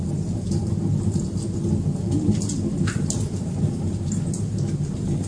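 Wood fire crackling: irregular sharp pops and snaps over a steady low rumble of the burning fire.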